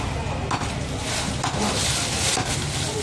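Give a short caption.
Butcher's cleaver chopping goat meat and bone on a wooden tree-stump block.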